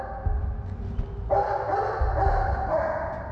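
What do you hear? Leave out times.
A dog whining in two long, drawn-out cries.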